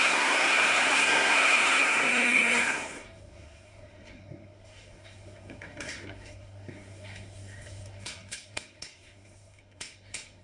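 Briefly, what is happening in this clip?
Small electric blender with a grinding jar pulverising roasted whole spices (cumin, coriander, black pepper, cinnamon) into garam masala powder: a short pulse.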